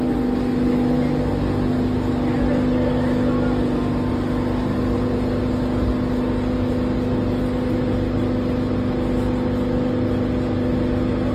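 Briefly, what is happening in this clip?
A steady mechanical hum with a constant low tone and no change in pitch or level, like an appliance or fan motor running.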